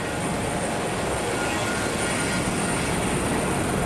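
Air ambulance helicopter's turbine engines and rotor running steadily, heard inside the cabin, with a thin high whine over an even rushing noise.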